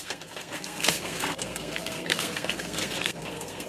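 Ice cubes clicking and crackling in a plastic cup as a drink is poured from a pouch over them, with plastic pouch packaging crinkling; scattered sharp clicks throughout.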